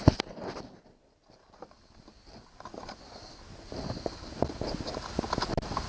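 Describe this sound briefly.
Clicks, knocks and rattles of hard plastic parts being handled as the gear-shift lever and its transmission switch with its wiring connector are worked loose from a battery-powered ride-on toy.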